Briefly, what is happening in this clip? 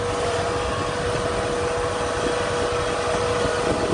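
Kubota DC-70 combine harvester's diesel engine running steadily as the machine travels on its crawler tracks.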